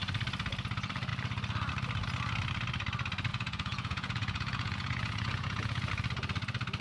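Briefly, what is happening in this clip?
A steady low mechanical drone, like a motor running.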